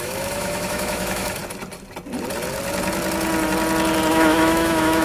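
Electric sewing machine starting and running at speed with a rapid stitching rhythm. Its motor whine rises in pitch as it starts, cuts out briefly about one and a half seconds in, spins up again and runs steadily, getting louder.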